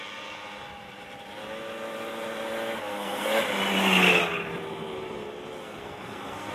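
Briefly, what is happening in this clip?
Small moped and motorcycle engines riding past on a dirt track one after another, each growing louder as it approaches and fading as it goes by, in four distinct passes.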